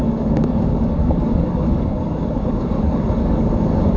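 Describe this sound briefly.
Steady low rumble of wind and tyre noise from a vehicle travelling fast downhill on asphalt.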